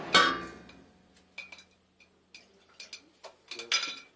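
Glassware clinking and knocking on a bench. A short burst of noise opens it, then a loud ringing clink comes just under half a second in, followed by scattered lighter clinks and knocks.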